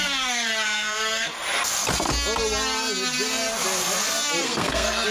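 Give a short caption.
Corded electric disc sander whining as it grinds old paint off wooden ceiling boards, its pitch sagging and rising as the disc is pressed against the wood and eased off.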